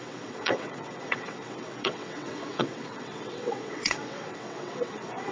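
Computer keyboard keys tapped one at a time, five slow single keystrokes, then a louder, sharper mouse click about four seconds in.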